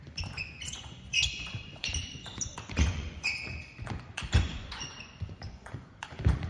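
Table tennis rally: the celluloid-type ball clicking off bats and table in quick succession, with heavy thuds of footfalls and high squeaks of sports shoes on the hall floor as the players move.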